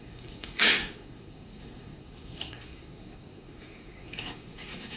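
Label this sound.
knife chopping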